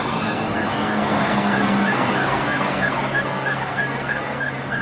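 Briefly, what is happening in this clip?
UK police sirens on yelp.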